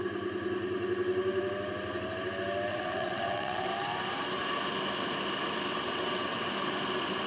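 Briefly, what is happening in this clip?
3 HP Lancashire three-phase induction motor, run on single-phase 230 V through a capacitor, slowly running up to speed.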